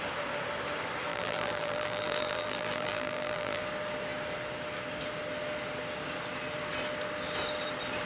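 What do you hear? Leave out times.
Narrow-gauge grain hopper wagons rolling past, the wheels rumbling and clicking on the rails.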